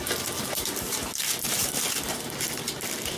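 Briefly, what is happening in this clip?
Plastic zip-top bags crinkling and rustling as they are handled, in a few short bursts over a faint steady room hum.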